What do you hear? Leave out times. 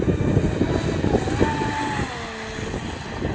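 Aquacraft Revolt 30 RC boat's brushless electric motor whining at speed over a steady rushing noise.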